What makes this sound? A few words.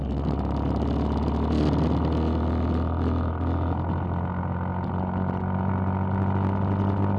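motorcycle engine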